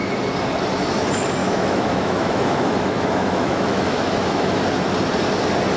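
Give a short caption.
CNC shaping lathe running as it turns a porcelain insulator blank.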